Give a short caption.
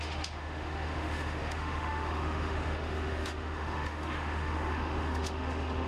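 A tow truck's engine idling steadily.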